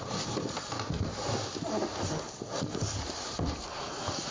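Cardboard boxes scraping, rustling and bumping against each other as a long carton is pulled up out of a larger shipping box, a busy run of knocks and scrapes.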